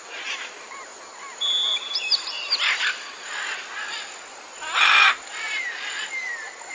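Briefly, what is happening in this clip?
Several birds calling.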